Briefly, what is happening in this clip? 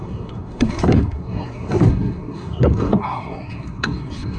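Irregular knocks, clatters and rustles of a bass and a jointed swimbait being worked loose from a landing net's mesh by hand, with the fish and lure bumping the plastic kayak hull.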